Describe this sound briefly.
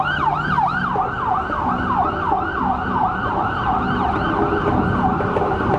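Siren of a Metropolitan Police Vauxhall Astra response car on an emergency call, sounding a rapid yelp.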